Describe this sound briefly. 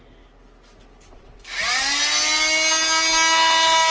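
Corded oscillating multi-tool cutting into wooden wall boards.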